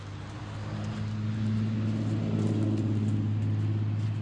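A car's engine humming close by, growing louder over the first couple of seconds and then holding steady.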